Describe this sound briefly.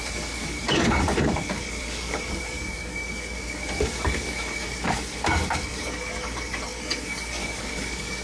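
Scattered clicks, knocks and rattles of hands handling parts inside an opened dialysis machine.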